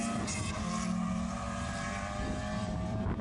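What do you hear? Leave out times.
Two street cars launching from a drag strip start line and accelerating hard side by side, their engines climbing in pitch and dropping back at each gear change several times.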